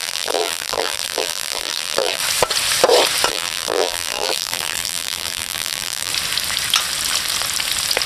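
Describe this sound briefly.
Chicken offal frying in hot oil, sizzling steadily, while a utensil stirs and scrapes the pan in quick repeated strokes.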